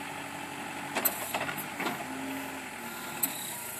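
Princeton PBX piggyback forklift's engine running steadily, with a quick cluster of sharp clanks about a second in and one more clank near the end.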